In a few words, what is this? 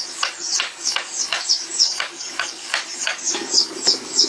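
knife chopping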